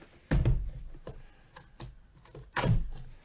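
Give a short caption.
Corrugated cardboard box being opened by hand.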